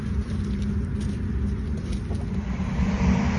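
Farm tractor engine idling, a steady low rumble.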